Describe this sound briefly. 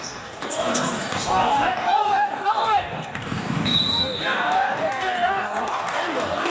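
Indoor basketball game: a ball bouncing on a hardwood gym floor amid indistinct voices of players and onlookers, all echoing in the large hall.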